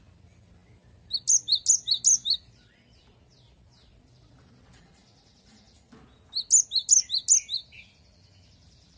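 Cinereous tit singing: two short bursts of a repeated high two-note 'wucit' phrase, each lasting about a second, the second coming some five seconds after the first.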